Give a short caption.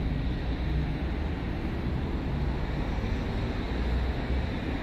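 City road traffic: a continuous wash of passing cars and heavier vehicles.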